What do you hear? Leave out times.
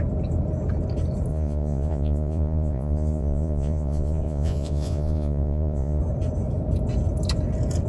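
Steady low hum inside a stationary car, from the idling engine and ventilation.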